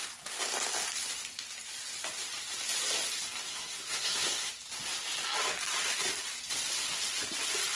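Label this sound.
bubble wrap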